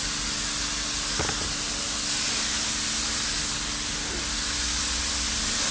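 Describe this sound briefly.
Pressure washer spraying a car.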